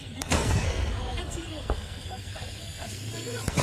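Traditional Hari Raya cannons (meriam) being fired: two loud booms, about half a second in and near the end, each followed by a low rumble.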